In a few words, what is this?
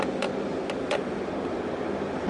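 ship engine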